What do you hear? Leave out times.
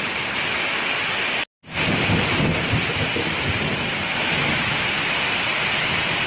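Very heavy rain pouring steadily onto wet ground, puddles and leaves, broken by several brief silent gaps where the takes are cut together.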